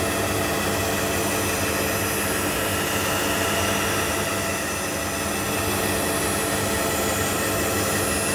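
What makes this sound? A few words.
bandsaw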